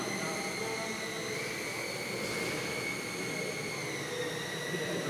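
Electric motor and propeller of a UMX Spacewalker micro RC plane whining steadily in flight. The pitch steps up slightly about one and a half seconds in and settles back down about four seconds in.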